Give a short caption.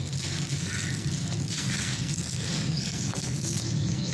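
Hands crumbling and scooping a dry, gritty sand-and-cement mix: steady crunching and trickling of grit falling back onto the pile, with scattered small crackles.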